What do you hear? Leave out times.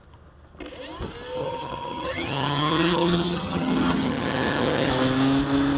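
Electric motor and propeller of a Parkzone Sport Cub RC plane, heard from onboard. After a few light clicks.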